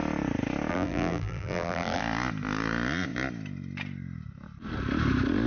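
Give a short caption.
Motocross bike engine heard from a camera mounted on the rider.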